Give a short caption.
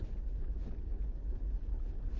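Steady low rumble of a vehicle driving along a road, with road and wind noise on the microphone.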